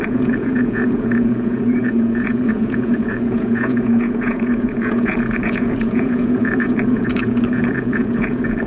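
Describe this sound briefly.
Steady riding noise from a bicycle on a paved cycling path: tyres rolling and a constant hum, with frequent small ticks and knocks from bumps in the surface.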